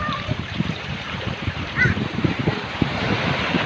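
Small waves washing over rocks and sand at the water's edge, a steady rush of surf with wind buffeting the microphone.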